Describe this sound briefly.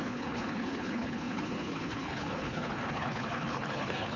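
Scania R580 truck's V8 diesel engine running steadily, loud and close.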